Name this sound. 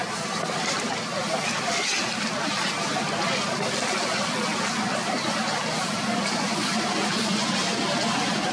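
ambience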